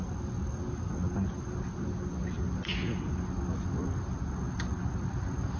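Insects chirring steadily in a high, even tone. A single sharp click about halfway through, and a fainter one near the end.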